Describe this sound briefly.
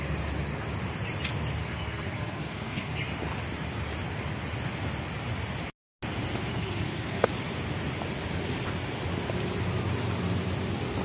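Insects in the trees droning steadily at one high pitch, over a low outdoor background hum.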